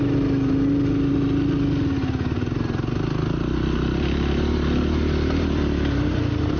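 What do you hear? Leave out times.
Off-road side-by-side engine running while driving, the revs rising and falling with the throttle.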